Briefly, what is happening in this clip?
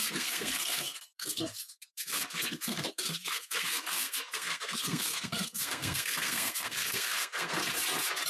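Old paper wallpaper being scraped off a plaster wall with a metal putty knife and pulled away.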